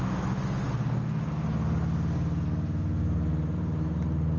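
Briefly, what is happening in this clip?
Road traffic passing, with a heavy vehicle's engine pulling away and climbing in pitch.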